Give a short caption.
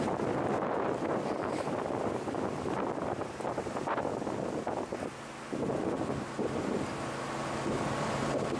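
A bushfire burning close by.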